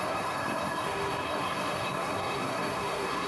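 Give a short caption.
Helicopter in flight heard from inside its cabin: a steady loud rushing noise with several constant high whining tones over it.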